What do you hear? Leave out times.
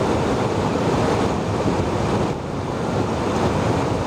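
Steady cockpit noise of a Cessna Citation Encore jet on final approach: air rushing past the airframe mixed with its twin turbofan engines.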